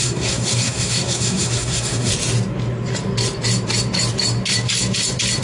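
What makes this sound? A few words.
brush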